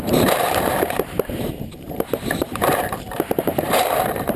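Paintball fire: rapid, irregular sharp pops of paintball markers shooting and paintballs breaking against an inflatable air bunker, coming thickest in the second half.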